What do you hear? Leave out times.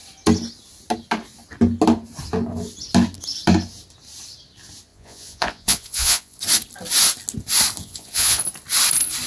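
Short straw hand broom sweeping a concrete step.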